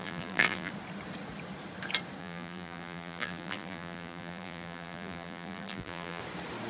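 Metal spoons and a ladle clinking a few times against metal soup pots and plates, over the steady rush of a stream.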